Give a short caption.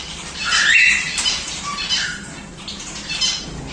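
Cockatiels calling, with a zebra finch in the same flight.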